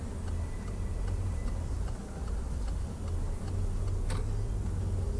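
Cabin of a moving Peugeot 308: steady low engine and road rumble, with the turn signal ticking evenly and one sharper click about four seconds in.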